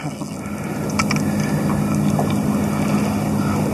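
A steady low motor hum under an even hiss of wind and water, with a faint tick about a second in.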